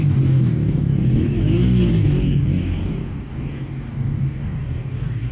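A motor engine running, its pitch rising and falling about one and a half seconds in, then fading away.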